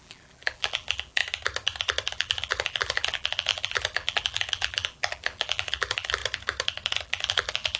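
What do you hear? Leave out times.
Mode Eighty tenkeyless mechanical keyboard (stack-mounted, FR4 plate, plate foam) being typed on: a quiet start.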